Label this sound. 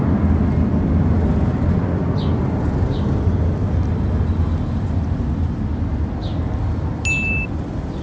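sparrow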